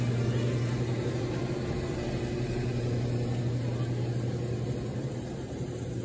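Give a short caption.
Supermarket room noise.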